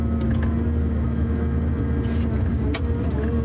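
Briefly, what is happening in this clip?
Forestry harvester running steadily at working revs, a low engine drone with a steady whine over it, and scattered sharp clicks and knocks from the harvester head handling trees.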